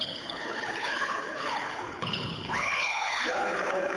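A volleyball struck in a reverberant sports hall, with a sharp hit about two seconds in, amid players' shouts; near the end the voices turn to steady cheering as the rally ends.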